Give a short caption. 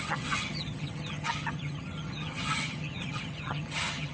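A flock of Indonesian village chickens (ayam kampung), hens, a rooster and chicks, clucking and calling while they feed, with many short clicks of beaks pecking at a wooden feed trough.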